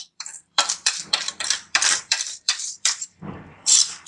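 Metal spoon scraping and knocking against a steel bowl and tin as thick batter is emptied out: a quick, uneven run of clinks and scrapes, about three a second.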